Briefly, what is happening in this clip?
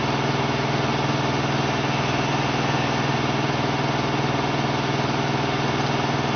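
Twelve-head Richpeace flat embroidery machine stitching at speed: a steady, rapid, even needle chatter from all the heads over a machine hum.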